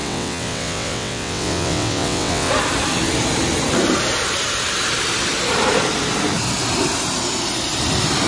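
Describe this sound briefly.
High-pressure water jet from a self-service car wash spray wand hitting a car's body, a steady hiss.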